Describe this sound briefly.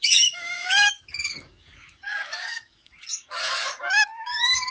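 Rainbow lorikeets and a lory screeching and chattering: a steady stream of short, high-pitched squawks and chirps.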